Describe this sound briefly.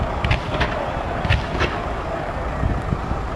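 Fireworks going off.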